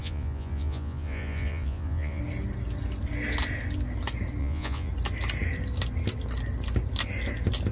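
A cricket chirping steadily in a rapid, even pulse, with skunks eating close by: irregular sharp crunching clicks as they chew the food.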